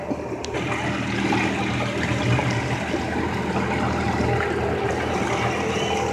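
Twin Suzuki 150 outboard motors running steadily, with water churning and splashing in the wake behind them; the sound steps up a little about half a second in.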